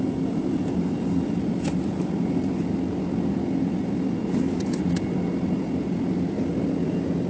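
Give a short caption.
Air-conditioning unit running with a steady mechanical hum.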